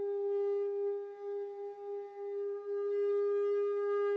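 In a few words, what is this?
conch shell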